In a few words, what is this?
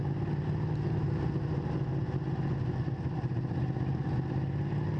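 racing engine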